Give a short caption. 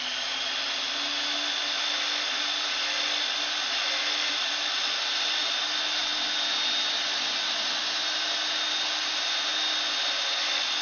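A drill in a homemade wooden drill stand starts up and runs steadily while its twist bit bores into a plastic cutting board.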